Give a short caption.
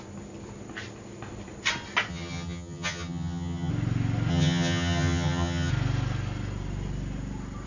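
Metal hardware being handled on store shelves.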